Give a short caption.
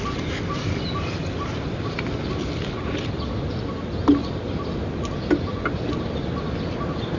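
Steady low outdoor background noise with a faint repeating high tick, broken by a few short, faint knocks.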